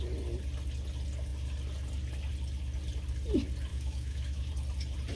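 Steady wash of running water over a constant low hum, with a brief squeak about three and a half seconds in and a few faint ticks of plastic being handled.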